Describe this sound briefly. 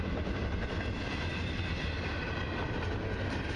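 Double-stack intermodal container cars rolling past close by: a steady, heavy rumble of steel wheels on rail, with clicks as the wheels cross rail joints.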